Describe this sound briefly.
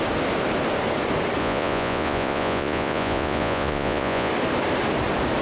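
Ocean surf breaking: a steady, even wash of waves, with no single crash standing out.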